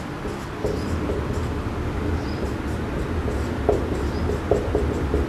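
Marker pen writing capital letters on a whiteboard: short scratchy, faintly squeaky strokes and taps, over a low steady hum.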